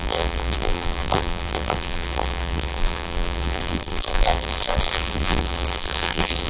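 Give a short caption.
Hands handling a cardboard box: scattered sharp taps and clicks, with stretches of cardboard scraping and rustling as the box is opened and the inner card tray slid out.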